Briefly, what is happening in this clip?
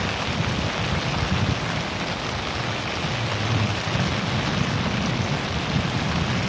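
Steady outdoor hiss with low rumbling gusts.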